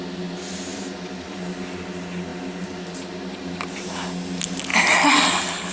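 Chihuahua puppy nosing and pawing at the camera right up against the microphone: a loud scuffling about four and a half seconds in, then a few sharp knocks near the end. A steady low hum runs underneath.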